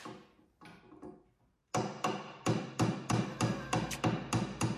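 Hammer striking a metal punch set in a hole in the side plate of a Scott Bonnar Supercut reel mower frame, knocking a part out. After a couple of softer knocks comes a quick run of ringing metal-on-metal strikes, about four a second, from about two seconds in.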